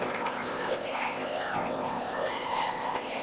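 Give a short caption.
Many voices shouting and calling out at once, overlapping without a break: the chatter of players and supporters at a baseball game.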